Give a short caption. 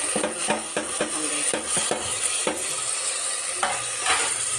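A steel ladle stirring chopped tomatoes into fried onions in a pressure-cooker pot, clinking and scraping against the metal over a steady sizzle.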